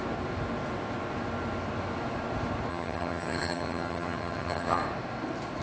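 Metal lathe running steadily while threading a pipe, with a few light metallic clinks, the clearest about four and a half seconds in.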